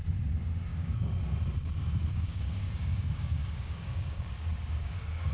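Muddy, bass-heavy lo-fi demo-tape recording from a 1990s raw black metal demo: a dense, continuous low rumble with faint sustained higher tones above it.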